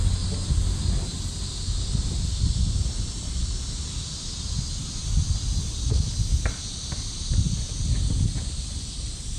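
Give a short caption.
Cicadas buzzing in a steady high-pitched chorus, over footsteps and a few sharp clicks close to the microphone.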